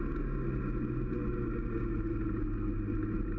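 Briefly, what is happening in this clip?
Motorcycle engine running on the move, its pitch rising and falling with the throttle and stepping with gear changes.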